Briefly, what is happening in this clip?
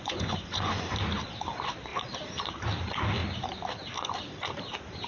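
A person chewing unripe green saba banana with the mouth open, faint and irregular, with many small clicks and smacks.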